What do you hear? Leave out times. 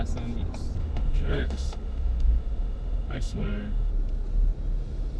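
Steady low rumble of a Ford F-350 pickup's engine and tyres heard from inside the cab while driving, with indistinct speech over it in short stretches.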